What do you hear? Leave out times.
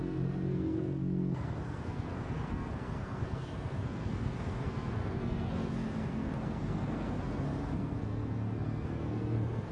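Road traffic: running motor vehicle engines and passing cars and motorcycles over a steady rumble.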